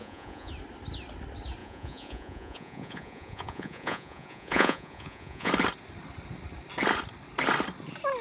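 RIMA straight-stitch sewing machine running in several short bursts of a few stitches each, every burst a quick metallic clatter of rapid clicks, starting about two and a half seconds in.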